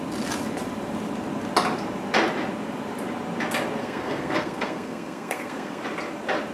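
Metal jar tongs knocking against glass canning jars and the stainless steel canner pot as jars are set onto the rack in the water. Several separate sharp clinks and knocks over a steady low hiss.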